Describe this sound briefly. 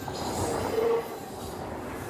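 Double-stack intermodal container train's well cars rolling past at speed: a continuous, loud rumble and clatter of steel wheels on the rails.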